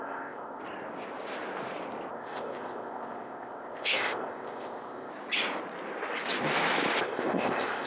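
Finnish Spitz sniffing with her nose buried in the snow at a burrow, two short sharp snorts standing out about four and five and a half seconds in, over faint soft noise.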